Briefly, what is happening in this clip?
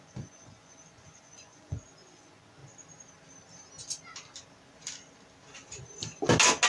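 Large dressmaker's shears cutting through trouser fabric on a table.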